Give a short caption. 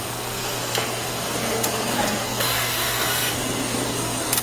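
Factory machinery noise from an automated engine-rack storage buffer: a steady hum with a constant mechanical hiss, and occasional short knocks and clanks from the lift carriage and roller conveyors.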